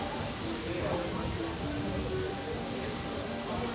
Lisbon, Travessa do Funil - tapping a fado performance
around this area restaurants and bars are known for fado performances. a lady and the owner of the place sing for the customers. recording from the street across the restaurant.
Lisbon, Portugal, 26 September